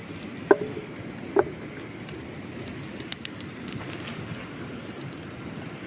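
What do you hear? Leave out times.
Small wood fire crackling under a frying pan of beaten egg, with a steady hiss and scattered ticks.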